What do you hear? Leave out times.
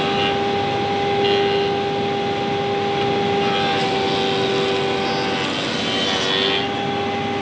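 Thickness planer running and planing a sonokeling (Indian rosewood) board: a steady mechanical hum with a sustained whine over the cutter noise.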